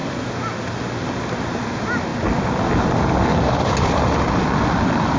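A road vehicle passing close by: a rushing noise with low rumble that swells to its loudest about three to four seconds in, then eases off.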